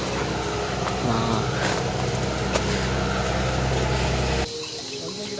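A motor vehicle's engine running steadily with a low hum and hiss; the sound cuts off abruptly about four and a half seconds in.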